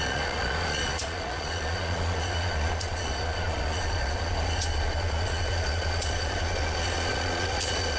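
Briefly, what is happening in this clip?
EMD SD40-2 diesel locomotive approaching and passing at low speed.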